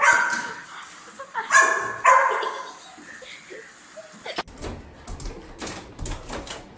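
A small dog barks about five times in quick succession, as it does at a robot vacuum cleaner. About four seconds in, the barking gives way to a dense run of quick clicks and taps.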